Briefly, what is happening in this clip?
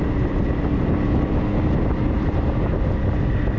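4x4 vehicle driving, with a loud, steady rumble and rattle and the engine's drone drifting slowly up and down in pitch.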